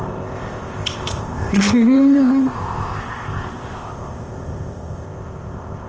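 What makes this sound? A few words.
scissors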